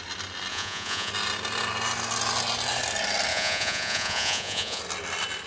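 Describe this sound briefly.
Motor of a dog-track lure drive running with a steady hum.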